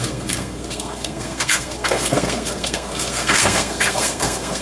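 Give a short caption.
Puppies moving about and playing: faint scattered clicks and taps of paws, claws and small objects.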